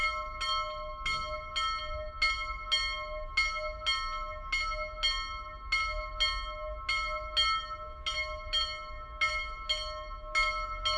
vianden, chapell, bells
At the Place de Resistance behind a small and old chapell. The bell of the chapell kindly played by Dechant Feltes on a warm summer afternoon. Car traffic and people talking in the distance.
Vianden, Kapelle, Glocken
Auf dem Place de la Resistance hinter einer kleinen alten Kapelle. Die Glocke der Kapelle freundlicherweise geläutet von Dechant Feltes an einem warmen Sommernachmittag. Autoverkehr und Menschen, die in der Ferne sprechen.
Vianden, chapelle, cloches
Sur la Place de la Résistance, derrière une vieille et petite chapelle. La cloche de la chapelle, aimablement actionnée par Dechant Feltes, un chaud après-midi d’été. Le trafic automobile et des personnes qui parlent au loin.
Project - Klangraum Our - topographic field recordings, sound objects and social ambiences
Vianden, Luxembourg, 9 August 2011